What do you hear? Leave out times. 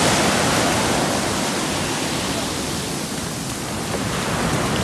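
Sea waves.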